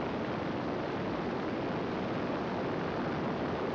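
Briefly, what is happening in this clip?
Steady drone of an Air Creation microlight trike's Rotax 582 two-stroke engine and propeller in flight, mixed with wind rush on the microphone.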